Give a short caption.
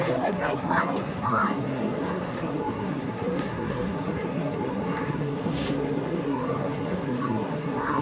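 Airbus A320 airliner's jet engines running steadily at low power as it rolls along the runway after landing: a continuous low rumble with a steady whine.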